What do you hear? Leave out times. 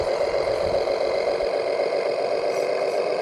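Radio-controlled model truck running with a steady engine-like drone, its pitch shifting briefly a couple of times, with a few small clicks early on.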